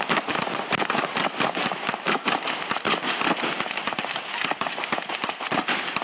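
Several guns firing at once in a rapid, continuous volley, the shots overlapping into a dense crackle many times a second without a break.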